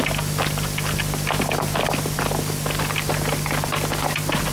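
Footsteps of two people crunching on gravel, brisk and irregular, with a faint steady low hum underneath.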